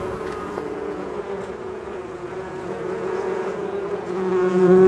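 Honeybees buzzing in flight: a wavering drone that swells louder near the end.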